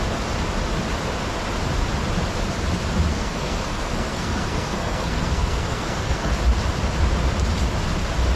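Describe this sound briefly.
Heavy thunderstorm rain pouring steadily.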